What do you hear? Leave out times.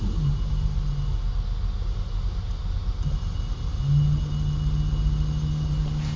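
Electric trolling motor spinning its propeller in air under an ESC throttle.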